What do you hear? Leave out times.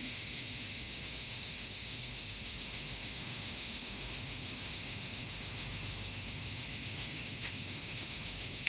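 A steady chorus of insects: a loud high buzz that pulses rapidly and evenly, with a low rumble underneath.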